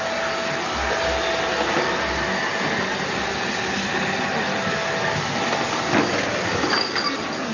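Small corded 2-in-1 stick vacuum cleaner running: a loud, steady rush of air over a motor whine, with a couple of brief knocks about six and seven seconds in.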